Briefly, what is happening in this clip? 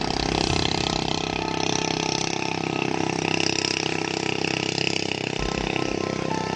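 Motorboat engine running steadily at speed, its pitch drifting slightly.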